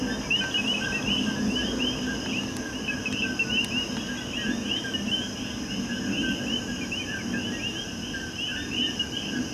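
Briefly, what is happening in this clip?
Night insect chorus of crickets and other insects, trilling and pulsing steadily at several pitches over a faint low rumble.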